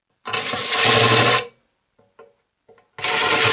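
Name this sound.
cordless drill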